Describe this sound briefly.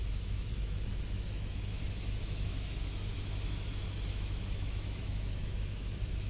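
Cabin drone of a Beechcraft Sundowner in flight on final approach: its four-cylinder Lycoming engine and propeller running steadily, with air rushing past the cabin.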